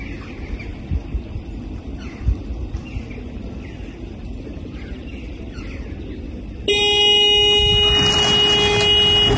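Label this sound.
pigeon flock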